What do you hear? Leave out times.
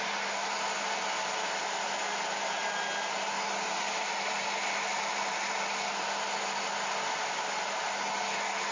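Electric drill running continuously with a polishing wheel fitted, buffing a steel bolt held against the spinning wheel. It makes a steady, even motor hum at a constant pitch over a hiss.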